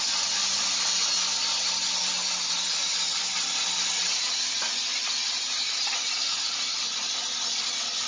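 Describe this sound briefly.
Wood-Mizer LT15 bandsaw mill running without cutting: a steady hiss.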